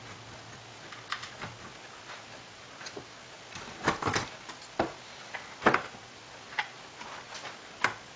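Irregular clicks and knocks of a CNC machine's power supply and its wires being handled and lifted off the gantry, with the loudest knocks about halfway through.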